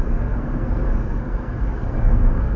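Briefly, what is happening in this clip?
Steady low rumble of tyre and engine noise inside a car cabin cruising on a freeway at about 55 to 60 mph.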